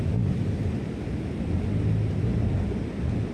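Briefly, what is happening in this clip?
A steady low outdoor rumble with a few louder thumps, broken by three brief dropouts to silence where the picture cuts.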